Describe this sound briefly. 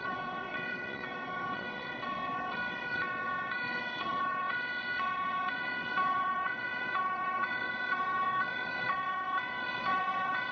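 Two-tone emergency siren on a Dutch fire service vehicle, alternating between a high and a low pitch as it comes up the street.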